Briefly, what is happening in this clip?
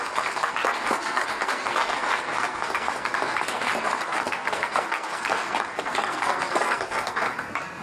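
Audience applauding, with many hands clapping densely.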